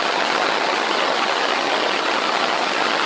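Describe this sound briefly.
Rain falling steadily on the plastic sheeting of a polytunnel, heard from inside as a dense, even hiss that does not change.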